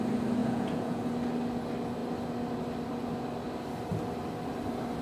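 Blacksmith's forge fire under an air blast: a steady rush of air through the burning fire, with a low hum that fades out about halfway through.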